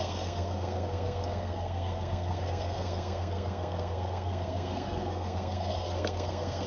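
Boat engine idling steadily, a low even hum, with water splashing against the hull.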